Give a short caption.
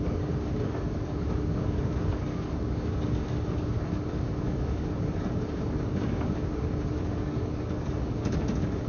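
Running noise of a moving train on the rails.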